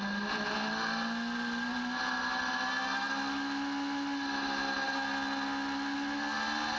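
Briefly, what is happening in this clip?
Sport motorcycle engine running hard at high revs in third gear: the pitch dips early on.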